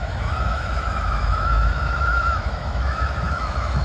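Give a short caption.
DXR2 radio-controlled bulldozer's electric motors whining in stretches as it is driven over gravel, the pitch wavering up and down.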